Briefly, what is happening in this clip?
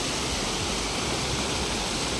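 Waterfall pouring down a rock face.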